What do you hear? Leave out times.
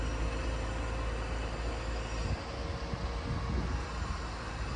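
Heavy diesel construction machinery running steadily: a low engine rumble with a thin steady hum above it.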